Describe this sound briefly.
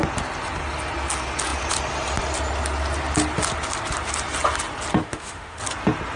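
Rabbit chewing a leafy green stem: a run of small crisp crunches and clicks, with a few louder snaps.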